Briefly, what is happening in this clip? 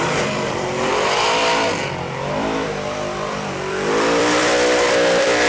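Lifted mud truck's engine revving hard at high rpm as it churns through a mud pit, its pitch rising and falling again and again.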